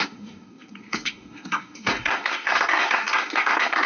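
Applause: a few scattered claps at first, then steady clapping from about halfway through.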